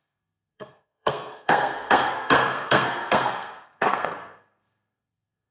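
A hammer striking a steel Jeep axle shaft's U-joint to drive its bearing cap into the yoke. A light tap, then about seven sharp blows at an even pace, each ringing briefly.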